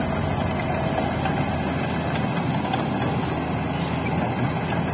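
Diesel engines of a crawler bulldozer and a large mining dump truck running steadily, a dense low drone with no change.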